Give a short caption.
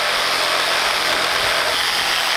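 Corded reciprocating saw running continuously at a steady level, its blade cutting through the nails that join wooden wall studs.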